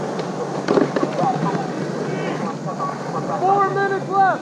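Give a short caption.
Skateboard wheels rolling on concrete.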